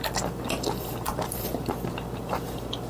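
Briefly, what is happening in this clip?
Close-miked chewing of raw live small octopus (sannakji): irregular wet smacks and sharp clicks of the mouth working through the rubbery tentacles.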